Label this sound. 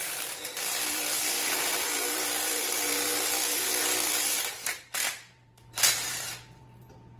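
cordless drill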